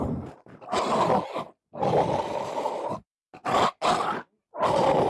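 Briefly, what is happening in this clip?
A string of about six large-animal calls, each starting and stopping abruptly with complete silence between them.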